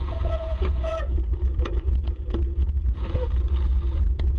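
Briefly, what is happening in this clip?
Bicycle rattling and knocking over a rough, muddy downhill track, with a heavy wind rumble on the microphone.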